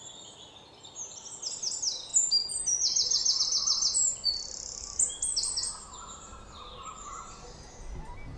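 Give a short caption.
Birds chirping in quick, high trills.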